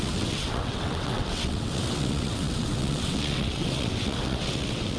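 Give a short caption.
Steady rushing of the freefall airstream buffeting a helmet-mounted camera's microphone during a skydive, loud throughout.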